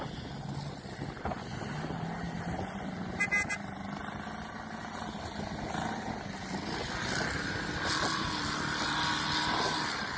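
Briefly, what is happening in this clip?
Engine of a first-generation BMW X5 SUV running under load off-road.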